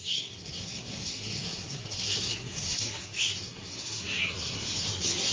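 Small caged songbirds chirping in short, high calls again and again, over a steady low hum.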